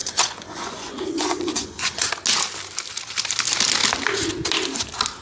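Hands scraping and crumbling dry soil around a sapling's roots, an irregular run of crackles and scrapes with leaves rustling.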